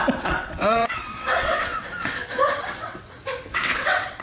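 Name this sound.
laughter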